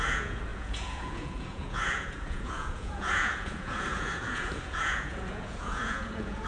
Place dAusterlitz, Strasbourg, Frankreich - evening ambiance
evening atmosphere at lockdown. ravens and playing children. cars now and then.
sennheiser AMBEO smart headset